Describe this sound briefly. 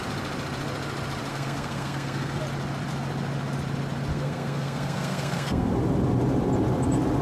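Cabin noise inside a moving bus.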